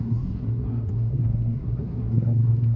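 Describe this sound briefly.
Aerial tram cabin riding up its cable: a steady low hum and rumble that holds throughout, with a few faint clicks.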